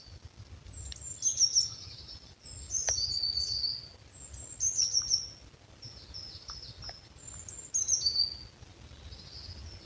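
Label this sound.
songbird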